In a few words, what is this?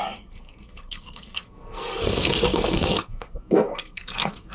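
noodle slurping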